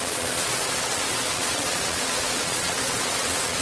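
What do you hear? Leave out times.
Steady rush of falling water from a waterfall, an even, unchanging noise.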